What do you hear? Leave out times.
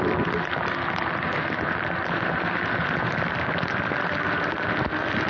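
Heavy rain and riding noise from a Sur-Ron electric dirt bike on a flooded path: a dense rush of rain and tyre spray with many drops ticking on the camera, swelling and easing as the bike goes. A faint thin electric motor whine drifts up and down underneath.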